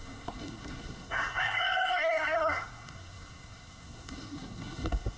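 A rooster crowing once: a single call about a second and a half long that drops in pitch at the end.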